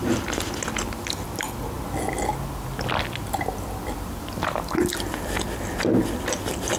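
Close-miked mouth sounds of chewing homemade pizza: scattered wet clicks, with a few louder ones. About halfway through she takes a drink from a glass of juice.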